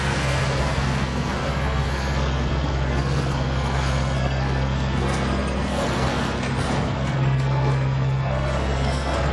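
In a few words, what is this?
engine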